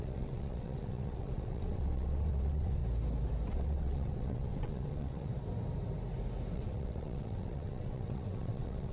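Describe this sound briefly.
A car driving over rough, snow-packed roads, heard from inside: a steady low rumble of engine and tyres that swells louder several times.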